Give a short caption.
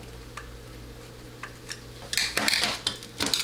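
Light metal clicks and scrapes of a pick working on a TH475 automatic transmission valve body on a steel tray.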